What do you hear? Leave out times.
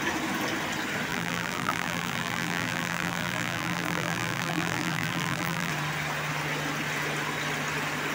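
Water trickling and splashing steadily from inlet pipes into a concrete fish-rearing tank, over a steady low electric hum from a pump or aerator.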